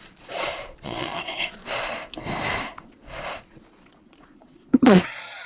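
A person breathing hard in short, regular breaths, then a single loud grunt about four and a half seconds in: the effort of crouching to lift a dropped dirt bike.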